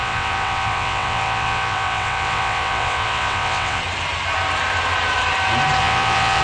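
Sound-equipped HO-scale model diesel locomotive's Tsunami 2 sound decoder playing a multi-chime air horn in two long blasts, the second starting about four and a half seconds in, over a steady low diesel engine rumble that rises in pitch about five and a half seconds in.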